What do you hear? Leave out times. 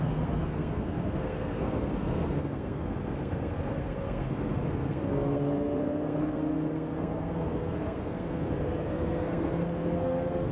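Lamborghini Diablo SE30's V12 engine running under way, heard close from its engine cover along with wind and road noise, its pitch rising and falling with throttle.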